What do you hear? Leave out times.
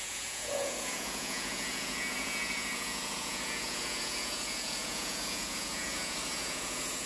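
Automatic vacuum cup sealing machine running: a steady mechanical noise with a strong hiss.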